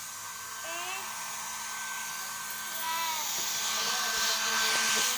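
Handheld hair dryer running steadily, a blowing hiss with a steady high whine, drying a wet long-haired cat's fur; it grows louder about three seconds in.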